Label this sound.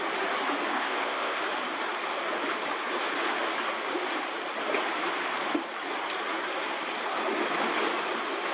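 ambient noise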